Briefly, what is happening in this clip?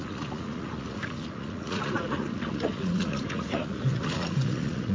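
River water slapping against a small wooden boat's hull among water hyacinth, with scattered knocks and rustles as the trap and a bamboo pole are handled among the plants.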